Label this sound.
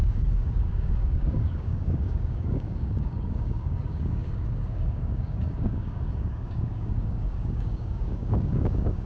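wind noise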